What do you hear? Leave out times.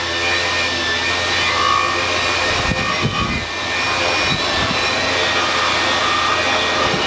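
Tricopter's three brushless motors and propellers running with a steady whirring buzz.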